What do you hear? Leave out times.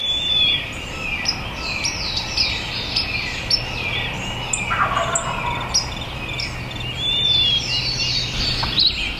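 Wild turkeys calling among a chorus of songbirds chirping and whistling.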